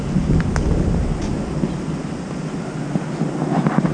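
Low outdoor rumble that fades away over the first couple of seconds, with a few faint scattered clicks.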